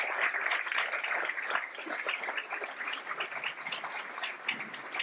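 Audience applauding, the clapping dense at first and thinning out into scattered claps as it fades.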